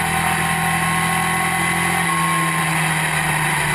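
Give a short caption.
Race car engine running hard at speed, heard from inside the cockpit, its pitch rising and falling slowly as the throttle changes.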